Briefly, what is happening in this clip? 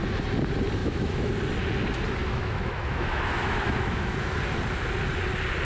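Wind buffeting the microphone while riding a Dualtron electric scooter, over a steady whine from its hub motors.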